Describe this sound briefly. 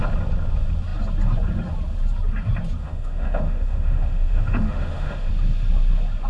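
A boat's engine holding at low speed as a steady low rumble, mixed with wind on the microphone, with faint, scattered voices.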